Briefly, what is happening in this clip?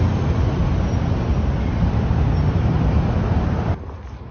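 Street traffic noise.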